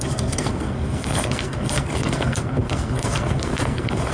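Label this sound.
plastic bag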